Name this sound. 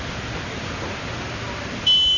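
rain and traffic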